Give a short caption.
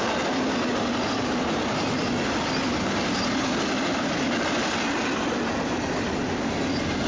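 A fast CSX double-stack intermodal freight train's cars passing close by: the steel wheels run on the rails in a steady, loud rumble that does not let up.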